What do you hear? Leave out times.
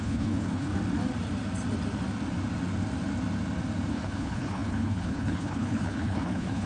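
Steady low rumbling hum, like a machine running, with no change in level and no distinct knocks or clicks.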